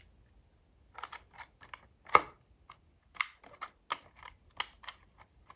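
Plastic recoil starter pulley being pressed and turned by hand in its plastic starter housing, giving a run of irregular light clicks and knocks, the loudest about two and a half seconds in, as the pulley is seated so its spring hook catches.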